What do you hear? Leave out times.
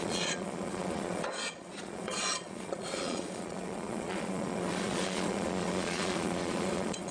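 Steel chef's knife scraping chopped green onions across a wooden cutting board into a metal measuring cup, with a handful of sharp clicks and clinks as the blade and cup knock on the board and on each other.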